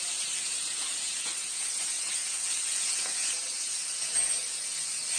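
Onions and freshly added chopped tomatoes sizzling in hot oil in a kadhai: a steady hiss.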